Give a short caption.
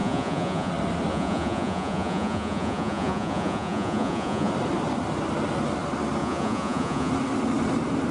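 Diesel truck engines working up a hill road under load, with passing road traffic.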